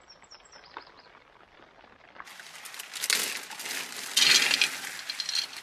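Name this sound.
plastic bag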